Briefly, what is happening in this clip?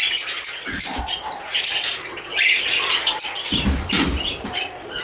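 Caged small parrots chirping and calling in short bursts throughout. A few knocks and rattles come from the wire cages being handled.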